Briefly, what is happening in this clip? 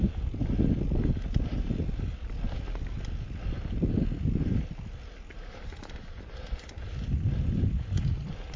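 Mountain bike ridden along a dirt trail, recorded on a GoPro: a low rumble of wind and tyre noise that swells and eases, with scattered small clicks and rattles from the bike.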